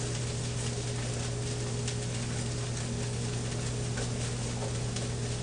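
Onions and flour sizzling in hot oil in a skillet as they brown for a gravy base, stirred with a slotted spatula that scrapes the pan lightly a few times. A steady low hum runs underneath.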